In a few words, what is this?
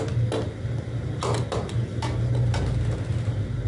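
ladle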